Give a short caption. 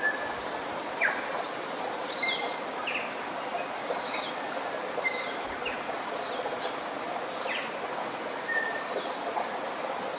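Birds calling at scattered intervals, short chirps and whistled notes, over a steady soft hiss.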